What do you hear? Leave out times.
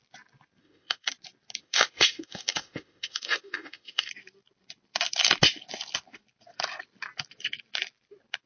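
Foil wrappers of Bowman Chrome football card packs crinkling and tearing in gloved hands, in short irregular bursts, with four sharp clicks spread through.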